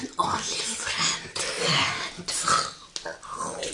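Whispered speech.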